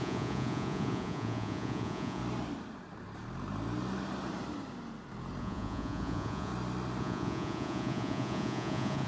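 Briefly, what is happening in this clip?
JCB 3DX backhoe loader's diesel engine working under load as the machine pushes soil with its front bucket.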